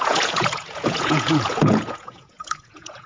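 Wooden paddle stroking through the sea beside a small wooden outrigger canoe: two strokes of swishing, splashing water, the second ending in a sharp knock about two seconds in. After that only faint small clicks.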